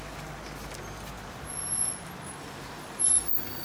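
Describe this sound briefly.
Road traffic on a busy street.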